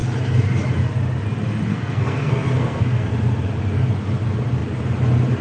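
Street traffic noise: a steady low engine rumble, with a faint wavering higher sound about two seconds in.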